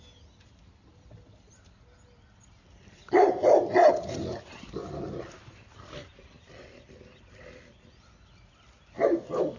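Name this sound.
rooster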